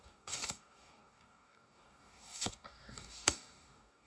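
Pokémon trading cards being slid one behind another by hand, giving a few soft swishes and a sharper snap about three seconds in.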